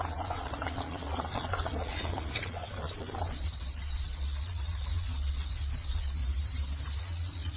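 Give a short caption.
Forest insects buzzing in a steady high-pitched drone.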